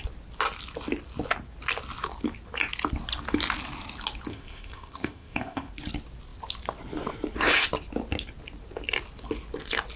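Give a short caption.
Close-miked eating of soft cream sponge cake with a spoon: wet chewing and lip smacks with frequent small clicks of the spoon and the clear plastic cake box.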